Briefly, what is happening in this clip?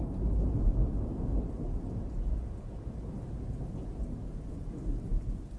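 Steady rain falling in a thunderstorm.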